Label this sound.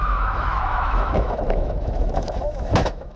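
car crash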